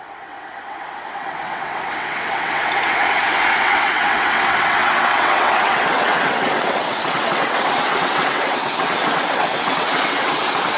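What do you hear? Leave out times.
Passenger train passing close at speed.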